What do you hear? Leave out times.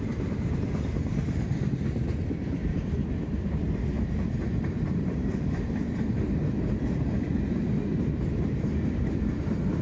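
Freight train's boxcars and covered hoppers rolling past: a steady rumble with wheels clacking over rail joints, and a faint high whine at times.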